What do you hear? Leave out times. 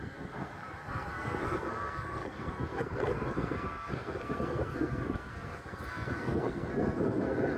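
Flute kite's bamboo flutes (sáo diều) humming several steady tones together in a strong wind, over wind buffeting the microphone in gusts.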